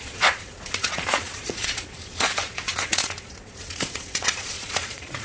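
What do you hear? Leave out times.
Plastic bubble wrap being handled and pulled open by hand.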